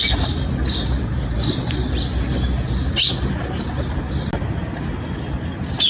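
Clear plastic (cellophane) sheet crinkling in short bursts as it is rolled and pressed into a henna cone, with a quick run of crinkles near the end, over a low steady room hum.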